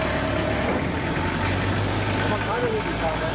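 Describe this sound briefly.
Land Rover Defender engine idling steadily.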